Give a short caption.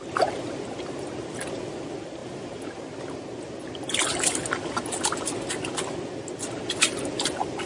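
Splashing and dripping water as a barbel is handled in the shallows at the river's edge, over the steady rush of the river.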